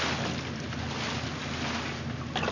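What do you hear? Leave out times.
Water splashing and trickling in irregular surges.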